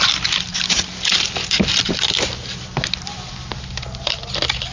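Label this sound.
rustling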